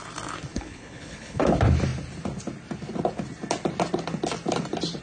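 An electric kettle set down with a thump about one and a half seconds in, then a spoon stirring ground coffee and hot water in a cup, clicking against the side in quick, irregular taps.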